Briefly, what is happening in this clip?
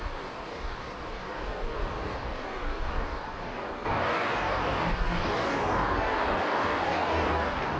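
Cars passing in street traffic. One car's engine accelerates hard.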